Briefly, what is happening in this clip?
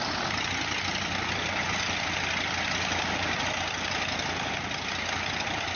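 Vintage propeller-aircraft engines idling steadily on the ground, among them the Curtiss JN-4H Jenny biplane's, its propeller turning.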